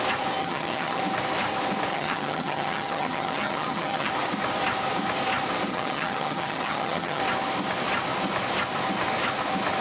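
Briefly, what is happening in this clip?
Tymi Ustar-102 UV spot coating machine running: a steady, dense mechanical clatter with a steady whine running through it.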